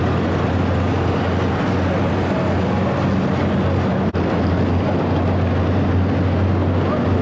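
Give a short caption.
Loud, steady engine noise from pro stock mini pulling trucks filling an indoor arena.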